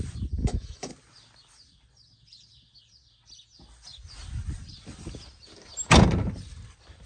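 Rustling handling and footstep noise, then about two-thirds of the way through a single loud slam with a short ring: the cab door of a Polaris Ranger side-by-side being shut. Birds chirp faintly throughout.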